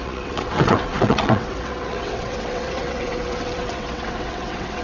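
A quick cluster of light knocks and clatters about a second in, from kitchen items being handled on the counter as the seasoning can is picked up. Underneath is a steady faint hum.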